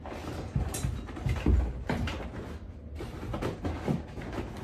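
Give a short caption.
Crumpled packing paper rustling and crinkling as hands rummage through a cardboard box, with a few soft bumps against the box.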